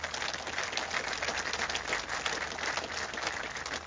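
Large audience applauding steadily, a dense even clapping.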